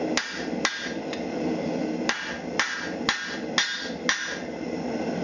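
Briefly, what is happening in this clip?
Hand hammer striking red-hot steel bar stock on an anvil during hand forging.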